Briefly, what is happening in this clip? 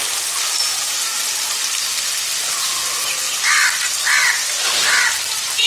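A metal spatula clicking and scraping on a ceramic plate as fried fish is broken apart, with a few sharp clinks as the loudest sounds.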